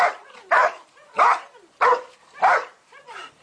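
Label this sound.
dog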